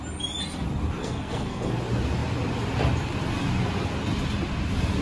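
Elevator car in motion: a steady low rumble and hum that grows a little louder after about a second, with a couple of faint clicks.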